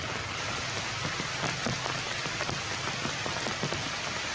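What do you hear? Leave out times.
Heavy rain falling steadily on tree foliage, a dense, even patter of many drops.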